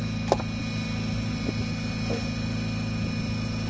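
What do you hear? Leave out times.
Truck-mounted hydraulic log splitter running.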